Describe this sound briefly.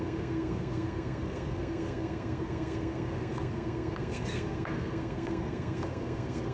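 A chef's knife dicing tomato on a plastic cutting board, with scattered, irregular light taps of the blade on the board. Under it runs a steady machine-like hum with a constant low tone, the loudest sound throughout.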